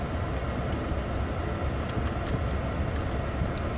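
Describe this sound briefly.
Steady low rumble and air hiss inside the cab of a 2008 Chevrolet Silverado pickup: the engine idling with the climate-control blower running, unchanging throughout.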